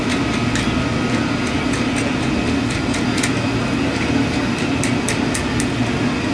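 Light, irregular metallic clicks and ticks as a jam nut is threaded by hand onto the axle of a Profile ZCoaster BMX hub, with a quick run of four sharper clicks about five seconds in.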